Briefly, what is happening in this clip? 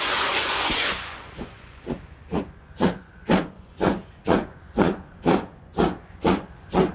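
Class 41 steam locomotive working hard with a passenger train.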